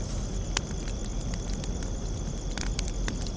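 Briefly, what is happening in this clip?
Fire crackling: a steady low rumble of burning with sharp, irregular pops and snaps scattered through it.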